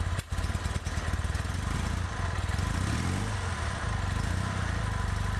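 A combustion motorcycle engine runs with a rapid, even firing pulse, rising and falling in pitch around the middle as if revved. It starts and cuts off abruptly, laid over the silent electric motorcycle as a joke, not the electric motor's real sound.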